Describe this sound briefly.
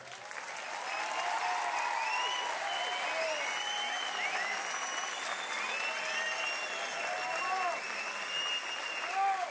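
Audience applauding.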